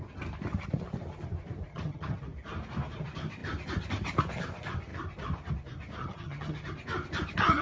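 Dog panting in fast, short breaths, growing stronger about two and a half seconds in, with a brief louder sound near the end.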